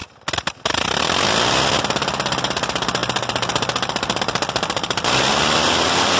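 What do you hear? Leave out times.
1918 Gnome rotary aircraft engine running with its propeller turning, a rapid staccato firing.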